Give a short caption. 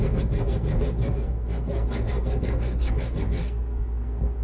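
Hand file scraping back and forth along a metal rod clamped in a bench vise: a run of quick strokes.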